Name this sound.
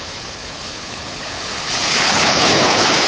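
ocean waves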